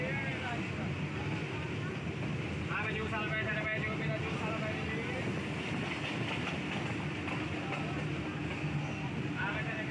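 Steady running noise of a passenger train in motion, heard from inside a coach at the window: wheels rolling on the rails with the coach rumbling. Voices come through in the background at times.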